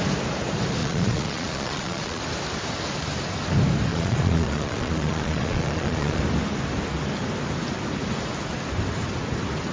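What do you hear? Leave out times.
Steady rain falling on concrete pavement, a dense continuous patter of drops.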